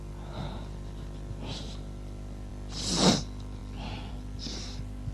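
A man weeping into a handheld microphone: several short, noisy sobbing breaths about a second apart, the loudest about three seconds in, over a faint low hum.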